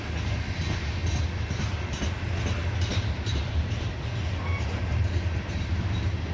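CSX coal hopper cars rolling past close by: a steady heavy rumble of steel wheels on the rails, with a couple of faint brief squeals about four seconds in.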